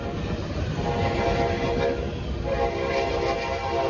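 Amtrak train horn sounding as cab car 90221 comes past. It sounds at the start, drops back, then returns in a long, loud blast from about two and a half seconds in. Under it runs the steady rumble and wheel noise of a freight train of covered hopper cars rolling by on the next track.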